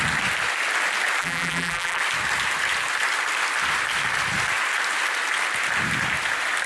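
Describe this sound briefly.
Audience in a large hall applauding, dense steady clapping that neither swells nor dies away.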